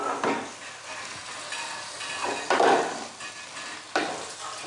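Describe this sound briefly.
A spatula stirring raw chicken pieces through a tomato-onion masala in a stainless steel pot, sautéing it over a low sizzle. The strokes scrape irregularly.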